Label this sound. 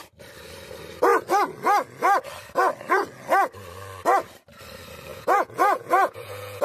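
dog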